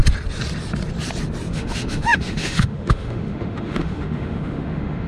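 Cloth rubbing and scraping over the action camera's housing right at the microphone, a quick series of strokes for about three seconds with a couple of small squeaks, then a few scattered knocks: the fogged lens being wiped clear.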